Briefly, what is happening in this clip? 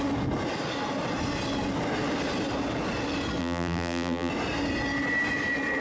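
Union Pacific intermodal freight train running past close by.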